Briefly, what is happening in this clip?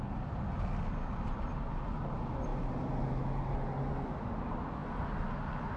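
Cars and trucks passing on a busy arterial road, heard over a steady low wind rumble on a bicycle-mounted action camera's microphone.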